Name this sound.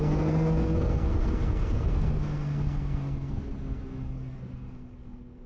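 motorcycle exhaust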